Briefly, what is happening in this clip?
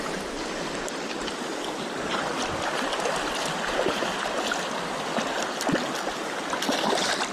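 Fast river rapids rushing steadily.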